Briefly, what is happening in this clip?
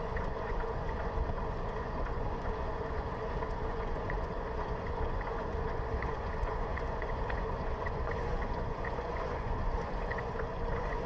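Bicycle rolling steadily along an asphalt path, picked up by a GoPro Hero 3 mounted on the handlebars: an even, unchanging rumble of tyres on the road and air rushing past, with a steady hum running through it.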